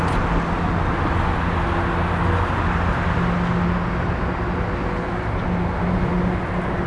Temse, Belgium - Op Adem
A soundwalk by Jelle Van Nuffel from downtown Temse to Wildfordkaai Temse (Belgium)